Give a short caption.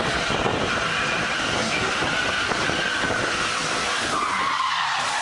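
Car tyres squealing as the car spins its wheels in a smoky burnout.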